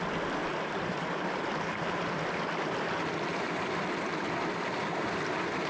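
Running water of a stream, a steady even rush.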